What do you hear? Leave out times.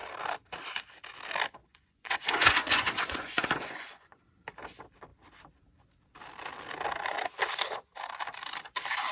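Paper being handled and slid across a work surface.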